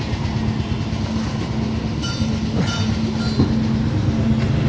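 Steady low engine drone with a constant hum, and a few brief faint high tones about two seconds in.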